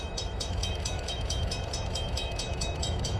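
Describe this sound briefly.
Diesel locomotives of a Wisconsin & Southern lash-up rumbling as they approach slowly, with a bell ringing in quick, even strikes throughout.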